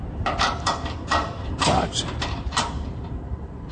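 Gloved hands handling parts around a car's hood cowl, giving a series of light clicks and scrapes of plastic and rubber, most of them in the first three seconds, over a faint low hum.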